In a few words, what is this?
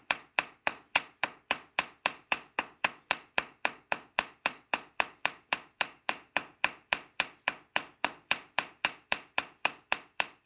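hammer on anvil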